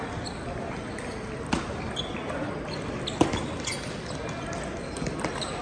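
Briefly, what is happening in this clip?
A few sharp ticks of a table tennis ball bouncing.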